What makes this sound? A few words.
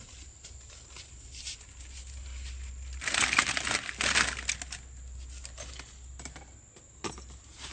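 rustling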